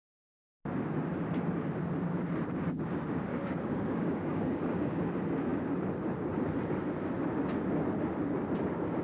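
Steady rumble and rattle of a moving train, heard from on board, on an old film soundtrack. It starts abruptly about half a second in and cuts off just before the end.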